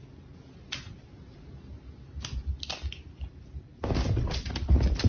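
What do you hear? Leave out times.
A few faint clicks.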